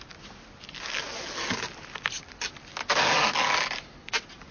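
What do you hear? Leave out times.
Plastic-wrapped packages rustling and crinkling as they are handled.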